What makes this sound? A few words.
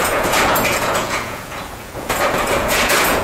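punching bag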